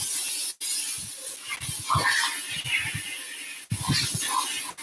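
A pet dog stirring close to the microphone, making small noises among irregular soft knocks and rustles over a faint steady hiss.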